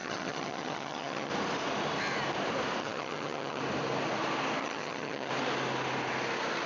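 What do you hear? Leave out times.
Steady outdoor road traffic noise with a low engine hum, swelling gently a couple of times as vehicles pass.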